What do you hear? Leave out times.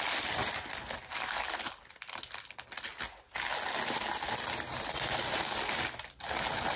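Crinkling and rustling of a clear plastic garment bag being handled and opened, in irregular spells with short pauses.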